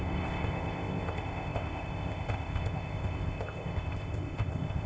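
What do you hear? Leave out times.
Suzuki GSX-R150 motorcycle's single-cylinder engine running steadily on the move.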